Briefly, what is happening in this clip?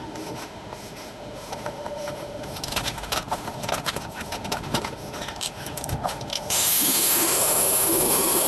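Scattered light knocks and clicks.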